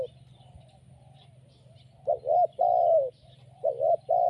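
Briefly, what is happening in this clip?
Spotted dove (tekukur) cooing persistently: repeated arched coo notes in runs of several.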